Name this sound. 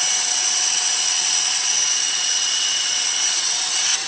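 hair clippers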